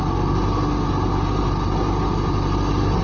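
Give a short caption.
JCB 3DX backhoe loader's diesel engine running steadily under load while the backhoe digs and swings.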